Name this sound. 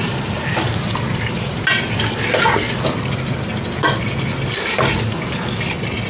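stirring pot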